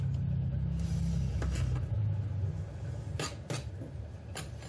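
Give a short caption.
Kitchen knife chopping tomato on a plastic cutting board, irregular sharp taps, with diced pieces dropped into a glass bowl.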